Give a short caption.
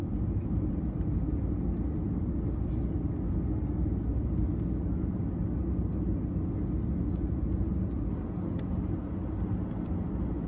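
Cabin noise of a Boeing 737-800 taxiing: a steady low rumble from its CFM56 engines at taxi power.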